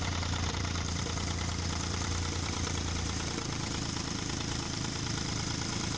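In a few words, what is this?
car engine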